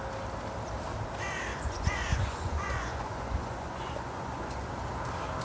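A crow cawing twice, about one and two seconds in, over a steady low rumble, with a few faint high chirps from a small bird near the end.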